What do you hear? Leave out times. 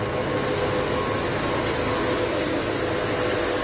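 Norfolk Southern SD40E helper locomotives shoving a loaded coal train up a grade, their turbocharged EMD diesels screaming at full throttle: a loud, steady sound with a constant high whine over a low hum.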